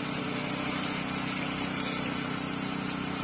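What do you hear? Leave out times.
Concrete poker vibrator running with a steady drone as its flexible shaft is worked through wet concrete.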